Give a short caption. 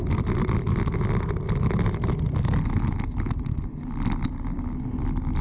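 Bicycle riding at speed: a steady rumble of road and wind noise with a low hum and frequent small clicks and rattles.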